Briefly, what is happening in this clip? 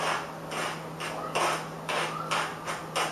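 Chopped vegetables scraped off a plate into a pot of butter and stirred with a utensil: a run of short scraping strokes.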